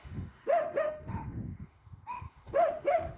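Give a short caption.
Dog barking repeatedly in short, loud barks, often in quick pairs.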